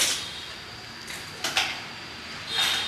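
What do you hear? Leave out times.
About five short clatters and clicks of hand-handled tools and test leads against the TV's plastic back and circuit boards, with a faint steady high tone underneath.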